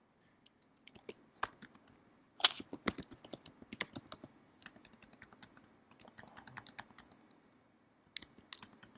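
Typing on a computer keyboard: rapid, uneven runs of keystroke clicks starting about half a second in, with a short pause near the end before the typing resumes.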